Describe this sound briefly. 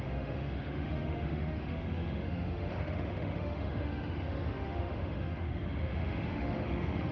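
A large group of motorcycles riding together, their engines a steady low rumble that grows louder as the column comes closer.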